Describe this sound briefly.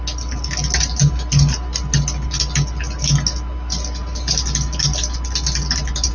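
Typing on a computer keyboard.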